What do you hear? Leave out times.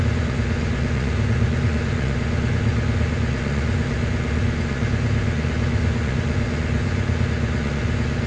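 An engine idling steadily.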